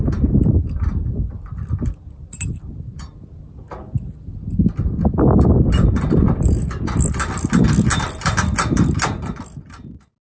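Hand wrench tightening the nuts of a U-bolt on a steel squeeze-chute frame: irregular metallic clicks and clanks, sparse through the first half and quicker and louder from about halfway in, over a low rumble.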